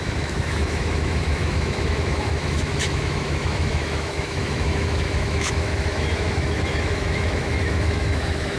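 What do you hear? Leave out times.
An engine running steadily.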